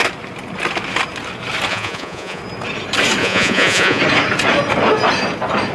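Clicks and rustling as paper waybill cards are handled and slid into the small metal card holder on a steel boxcar's side. The rustle and clatter get louder and busier from about halfway in.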